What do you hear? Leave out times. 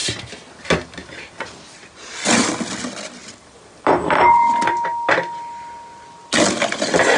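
Household objects, among them a metal desk fan, being handled, knocked and set down: irregular knocks, clatters and clinks.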